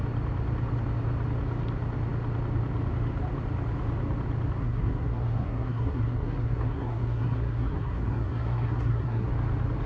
In the fishing port
Zoom H2n MS+XY